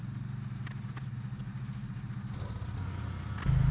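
Small engine of a walk-behind sickle-bar mower running steadily, faint and low. Near the end a louder, closer engine hum comes in.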